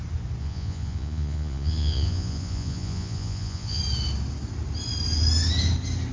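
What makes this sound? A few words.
bird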